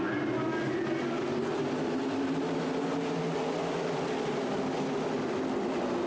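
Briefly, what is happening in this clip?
A pack of winged sprint cars racing on a dirt oval, their V8 engines running loud and steady in a dense, overlapping drone, the pitch swelling and falling as cars pass through the turns.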